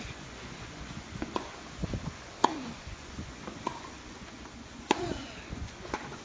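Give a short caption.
Tennis rally.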